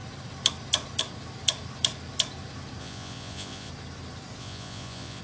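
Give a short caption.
An engine idles steadily.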